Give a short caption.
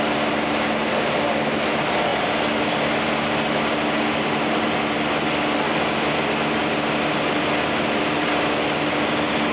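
Piper Cherokee Warrior II's four-cylinder Lycoming engine and propeller droning steadily in flight, heard from inside the cabin, with a constant hiss of airflow over the airframe.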